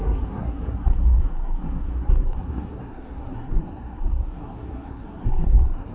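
Cargo van driving, heard from inside the cab: steady road and engine noise with a low rumble that swells a few times, and a faint whine that slowly rises in pitch.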